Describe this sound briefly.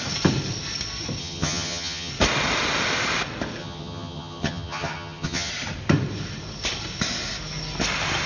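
Automatic beer-bottling line running: repeated loud hisses of released air.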